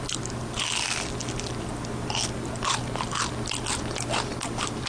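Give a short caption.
A fried, breaded squid ring being bitten and chewed close to the microphone.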